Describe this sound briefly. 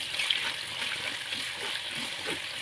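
Raw chicken pieces sizzling in hot oil in a nonstick wok with fried spices, stirred with a spatula that knocks against the pan now and then.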